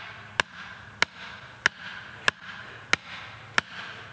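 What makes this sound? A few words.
post pounding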